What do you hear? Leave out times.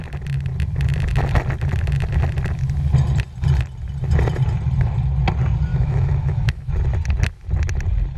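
Wind buffeting a bicycle-mounted action camera's microphone while riding, a steady low rumble, with scattered clicks and rattles from the bike as it rolls along.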